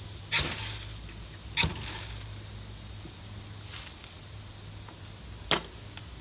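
Spine of a Stanley 10-049 stainless utility-knife blade scraped down a bayite keychain ferro rod: two quick scraping strikes about a second apart, a fainter one near the middle, then a sharp click near the end.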